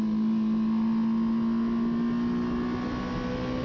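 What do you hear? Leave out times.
Motorcycle engine heard onboard at track speed, its pitch swelling and easing gently with the throttle through the corners.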